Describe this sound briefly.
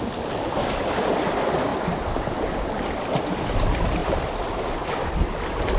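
Sea waves washing and splashing among concrete tetrapod breakwater blocks.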